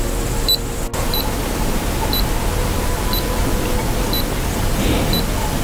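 Neewer timer remote beeping once a second with short high pips, counting off a long camera exposure.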